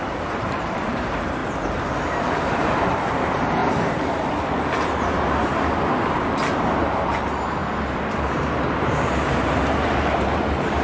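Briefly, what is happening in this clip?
Steady city street traffic noise.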